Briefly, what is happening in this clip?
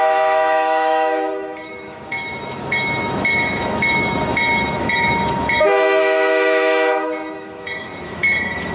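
CSX diesel freight locomotive horn sounding the grade-crossing signal: long, long, short.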